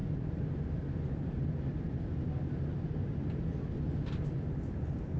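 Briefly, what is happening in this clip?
Cabin noise inside an Airbus A321 airliner in flight: a steady low rumble of engines and rushing air.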